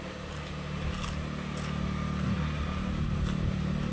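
A motor vehicle's engine running close by, its hum growing louder over the first few seconds, with a few light clicks over it.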